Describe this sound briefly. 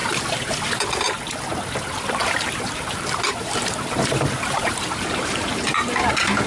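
Water trickling and splashing, with frequent light knocks and clinks of things being handled.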